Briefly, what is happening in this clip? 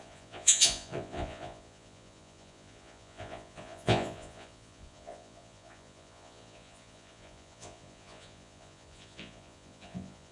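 Scattered soft knocks, rustles and light clicks from a dog's paws and body against an open suitcase and the carpet, in an otherwise near-silent room.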